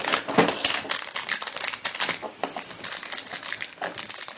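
Thin plastic packaging crinkling as hands tear open a blind-bag pouch and unwrap a miniature toy from its clear plastic wrapper, with rapid irregular crackles throughout.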